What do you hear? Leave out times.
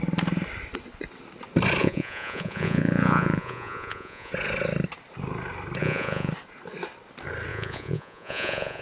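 Male lions growling in rough, irregular bouts as they feed together on a warthog carcass, with short sharp noises in between.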